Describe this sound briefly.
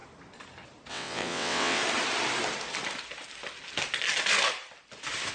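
Plastic grocery packaging rustling and crinkling as it is handled. There are long crackly stretches.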